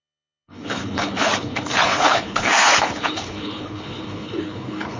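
German Shepherd puppy digging and scratching at a doormat with its front paws: a run of rough scraping strokes starting just under a second in, the loudest about two seconds in, then a quieter spell before the scratching picks up again at the end.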